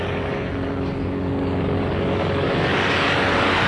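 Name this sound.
aircraft engine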